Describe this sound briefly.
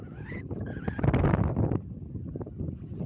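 Wind buffeting the microphone on a small fishing boat at sea, with the boat and water noise underneath.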